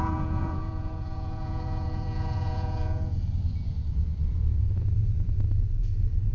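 CN freight locomotive's horn sounding one long blast of several notes at once, lasting about three and a half seconds, over the low rumble of the diesel locomotives and train passing, which carries on after the horn stops.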